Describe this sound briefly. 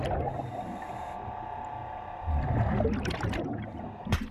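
Diver breathing underwater through a Kirby Morgan surface-supplied diving helmet.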